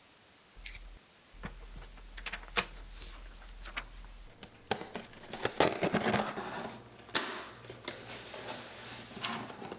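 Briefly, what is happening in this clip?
A few scattered clicks and knocks.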